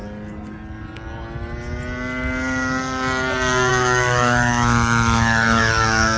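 Gas-powered RC airplane engine running in flight, getting louder from about one and a half seconds in, with its pitch shifting and dropping about halfway through as the plane passes.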